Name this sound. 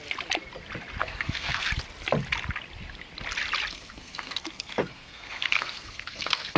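paddle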